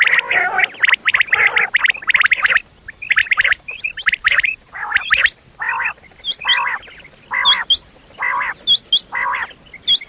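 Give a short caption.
Quail calling.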